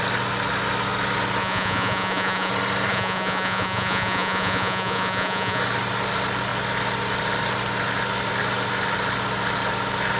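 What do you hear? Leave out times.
Pool-pump electric motor (Westinghouse 1/3 hp, 3450 rpm) running steadily, belt-driving a Roots blower: a constant hum with a whir.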